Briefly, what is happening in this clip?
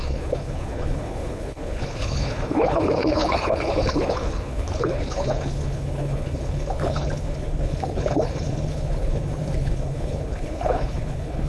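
Hooked redfish thrashing at the surface of shallow water, splashing in short scattered bursts, over a steady low hum.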